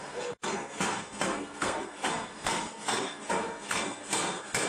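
Giant steam forging hammer striking a glowing hot billet in quick, regular blows, about two and a half a second, starting about half a second in.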